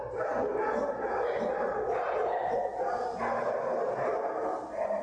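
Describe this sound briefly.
Many dogs barking at once in shelter kennels: a loud, steady din of overlapping barks.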